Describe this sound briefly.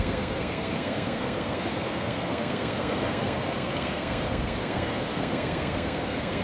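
Steady rush of a river running high after heavy rain.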